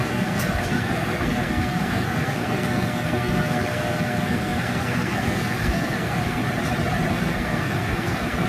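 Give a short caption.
Steady low background hum with faint hiss, room tone with a few faint ticks.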